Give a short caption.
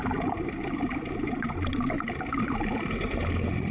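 Small Yamaha 9.9 outboard motor running, heard underwater through a GoPro's waterproof housing.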